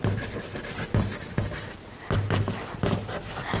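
Chalk writing on a chalkboard: a quiet run of irregular taps and scrapes as letters are written, with a brief pause about two seconds in.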